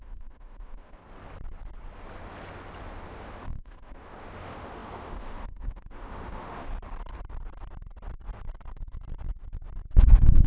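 Wind gusting over the microphone with a low rumble beneath, at sea. Near the end a much louder, dense sound cuts in abruptly.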